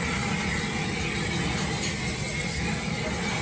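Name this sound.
gas torch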